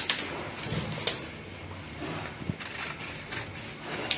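Folded newspaper, four layers thick, being handled and cut with large tailor's scissors: crisp paper rustles and scissor snips. The sharpest click comes just over a second in, with quieter rustles and snips after it.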